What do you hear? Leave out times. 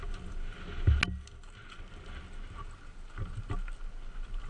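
Mountain bike rolling fast down a rough dirt trail.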